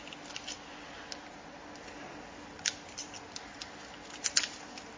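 Hand crimp tool working a small metal wire terminal: a few sharp metallic clicks and snips as the jaws close, several of them close together near the end, over a faint steady low hum.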